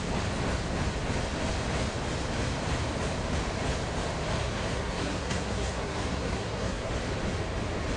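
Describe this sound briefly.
Freight cars of a CSX mixed freight train rolling past: a loud, steady rumble of steel wheels on rail.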